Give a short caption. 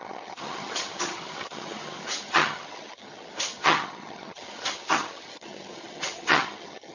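Slingshot shots fired in quick succession, about eight of them: each is a sharp snap of the flat bands on release.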